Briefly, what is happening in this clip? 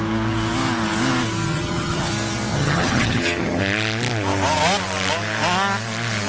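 Motocross bike engine revving hard.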